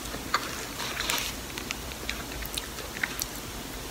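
A person chewing a mouthful of powdery, finely gritty edible clay (Mavu unbaked clay) with the mouth closed. The chewing is faint, with a few small scattered mouth clicks.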